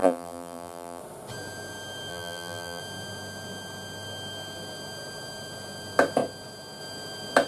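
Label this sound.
stepper motor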